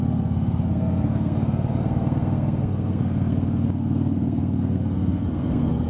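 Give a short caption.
Harley-Davidson V-twin motorcycle engine running under way.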